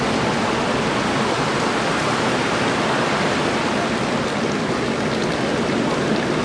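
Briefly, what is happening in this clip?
Steady rushing noise, even across low and high pitches, with no tone or rhythm in it.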